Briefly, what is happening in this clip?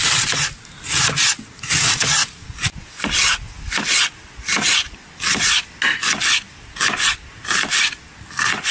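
Skewered meat sizzling over hot coals, with irregular low thumps.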